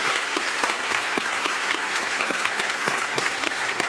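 An audience applauding steadily in a large hall: many hands clapping at once.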